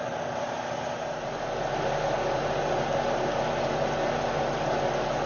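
UHF vibrating gold concentrator table running: a steady mechanical hum with a rush of water washing across its deck. The sound gets a little louder about a second in.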